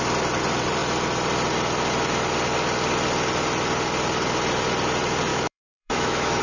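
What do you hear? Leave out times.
A small engine drives a hammer mill that runs steadily under load, grinding rice husks into fine feed bran.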